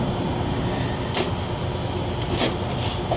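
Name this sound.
wire handling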